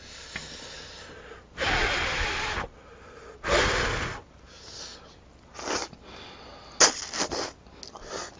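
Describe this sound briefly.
A person slurping instant ramen noodles.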